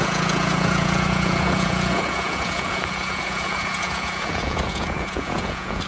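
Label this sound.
vehicle engine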